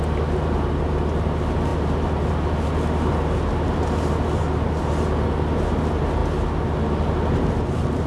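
Car driving at a steady speed, heard from inside the cabin: a steady low engine drone with tyre and road noise.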